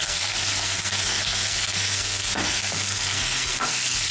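Chopped red onions frying in hot oil in a stainless steel pan, a steady hiss as they are stirred with a wooden spatula, with a couple of light knocks.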